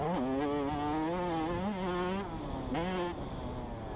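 Two-stroke engine of a Kawasaki 85cc motocross bike at speed. It revs up hard just after the start and holds high, backs off about two and a half seconds in, gives a short burst of throttle about three seconds in, then drops off.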